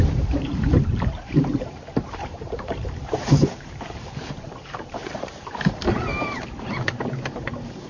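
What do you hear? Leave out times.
Wind and water on a bass boat.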